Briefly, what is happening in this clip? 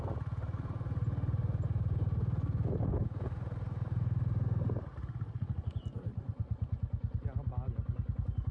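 Motorcycle engine running under way with a low, evenly pulsing rumble.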